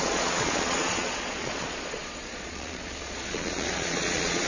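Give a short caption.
Small waves breaking on a pebble beach.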